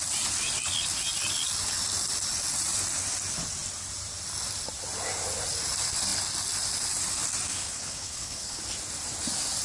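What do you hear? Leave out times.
Garden hose spraying water onto the potting soil of a tiered planter: a steady hiss that swells and fades as the spray moves around.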